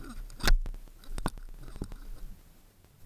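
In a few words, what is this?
camera housing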